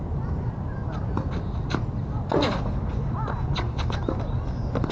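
Tennis rally on a hard court: one sharp racket-on-ball hit about two and a half seconds in, the loudest sound, with fainter ball bounces, hits and shoe scuffs before and after it.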